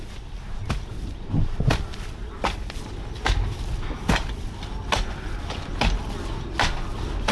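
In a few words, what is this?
hoe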